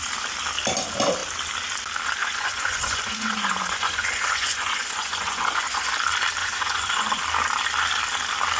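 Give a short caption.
Breaded chicken rolls frying in shallow hot oil in a pan: a steady crackling sizzle.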